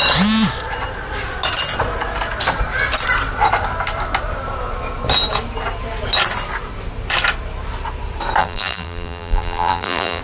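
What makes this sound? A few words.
metal tools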